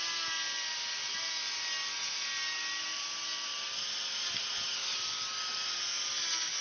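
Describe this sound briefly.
Electric angle grinder fitted with a sanding pad, running and sanding pallet-wood boards: a steady abrasive hiss with a motor whine that wavers in pitch as the pad is pressed on and eased off the wood.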